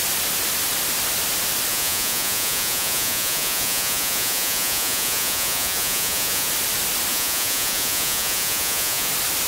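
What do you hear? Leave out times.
Loud, steady static hiss like white noise, strongest in the high end and unchanging throughout, with no other sound standing out of it.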